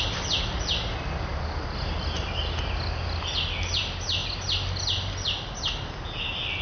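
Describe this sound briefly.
Forest ambience of insects and birds.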